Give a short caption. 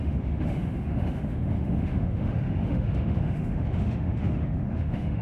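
Norfolk Southern freight train's covered hopper cars rolling past.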